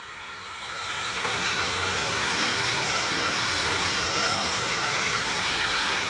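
Great Western Railway Intercity Express Train passing close by at speed: a steady rush of wheels on rail and running gear that builds from about half a second in, stays loud through the middle, and falls away near the end.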